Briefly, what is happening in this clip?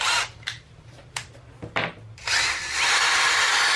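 A few short handling clicks.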